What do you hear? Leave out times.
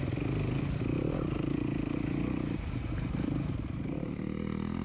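Single-cylinder enduro dirt bike engine running under shifting throttle.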